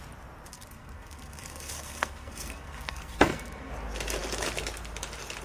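Jumper wires being handled on a workbench: a few sharp clicks, the loudest about halfway through, and light rustling over a low steady hum.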